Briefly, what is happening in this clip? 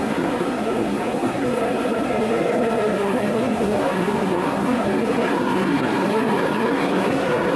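A long freight train rolling by at a distance.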